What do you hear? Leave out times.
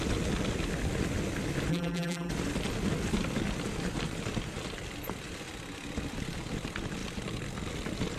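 Mountain bike descending a leaf-covered stony trail: a steady rumble of tyres on stones and leaves with rattling and occasional sharp clicks from the bike.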